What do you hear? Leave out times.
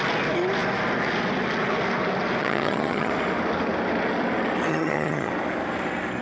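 Piston engines of a formation of vintage propeller aircraft, led by a PBY Catalina flying boat with a twin-engine Beech 18 and a single-engine fighter, droning steadily as they pass overhead.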